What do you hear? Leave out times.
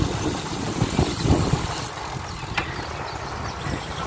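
Wind buffeting the microphone of a camera riding on a moving bicycle.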